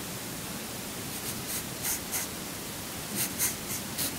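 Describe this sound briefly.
Pencil sketching on drawing paper: short, scratchy strokes in little groups of two to four, with pauses between them.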